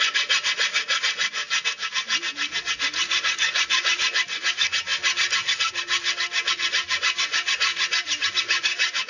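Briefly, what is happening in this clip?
Round chainsaw file rasping back and forth on the steel corner of an Austrian scythe blade in rapid, even strokes, filing off the awkward corner to round it.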